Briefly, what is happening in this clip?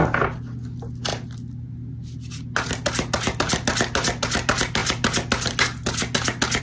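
Tarot cards being shuffled by hand.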